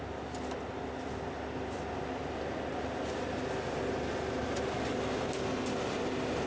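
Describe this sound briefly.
Train running noise heard from aboard.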